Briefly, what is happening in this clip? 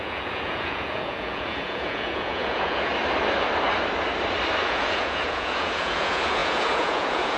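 Boeing 747 jumbo jet's engines roaring as it lands and rolls out.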